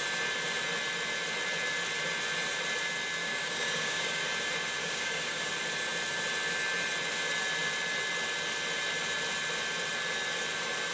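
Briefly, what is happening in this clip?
KitchenAid Heavy Duty stand mixer running steadily at high speed, its motor and gears giving a constant high whine as the wire whip beats egg whites into meringue in a stainless steel bowl.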